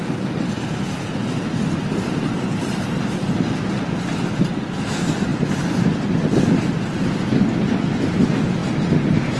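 Open-top hopper cars of a CSX freight train rolling past: a steady rumble of steel wheels on rail that grows a little louder toward the end.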